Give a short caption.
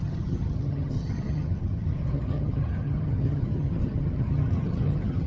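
Freight train cars rolling past close by.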